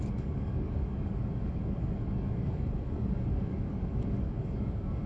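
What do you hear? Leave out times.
Airbus A350-900 cabin noise on final approach: the steady rumble of its Rolls-Royce Trent XWB engines and rushing airflow, heard from inside the cabin.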